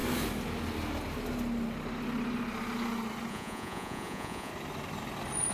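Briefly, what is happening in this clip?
Scania N230UD double-decker bus pulling away from a stop.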